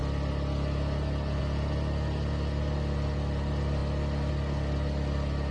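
Suzuki GSX-S150's single-cylinder engine through its stock exhaust, running at a steady pitch while the motorcycle cruises at constant speed.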